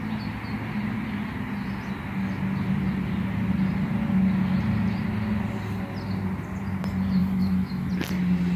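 A steady low mechanical drone that wavers slightly in pitch, with two short sharp clicks near the end.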